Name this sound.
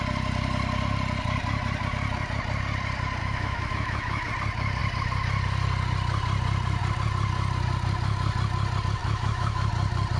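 motorcycle engine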